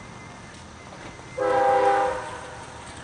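Diesel locomotive air horn from approaching light engines: one steady blast of just under a second about one and a half seconds in, and the next blast starting at the very end.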